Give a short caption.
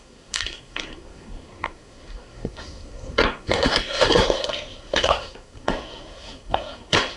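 Crinkling and rustling of plastic packaging as small action-camera accessories in bags are picked up and laid out on a desk, with irregular light clicks and knocks of plastic parts set down.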